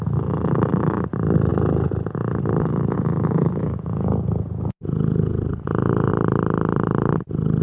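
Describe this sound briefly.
Domestic cat purring steadily, with a few brief breaks.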